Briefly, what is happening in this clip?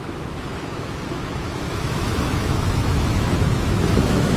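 Ocean surf.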